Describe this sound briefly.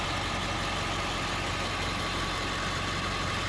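Ford 7.3L Power Stroke turbo-diesel V8 idling steadily.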